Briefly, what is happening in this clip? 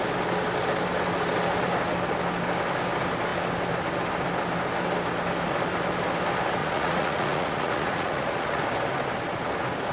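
Heavy rain heard from inside a moving car: a steady hiss of rain on the car and tyres running through standing water on the road. A low engine hum sits under it and comes and goes.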